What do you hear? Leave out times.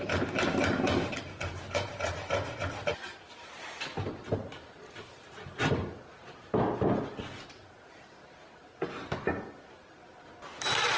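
A wood chisel breaking out and paring the waste from a dado cut into a pine 2x4 between saw kerfs.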